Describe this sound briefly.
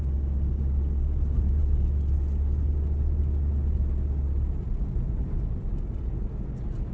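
Steady low rumble of a car driving, heard from inside the cabin: engine and road noise.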